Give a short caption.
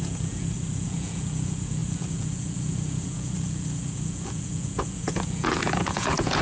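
Box-cutter blade drawing slowly through a rubbery plastic floor liner, heard as faint scattered ticks and scrapes over a steady low hum.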